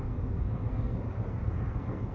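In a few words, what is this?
diesel locomotive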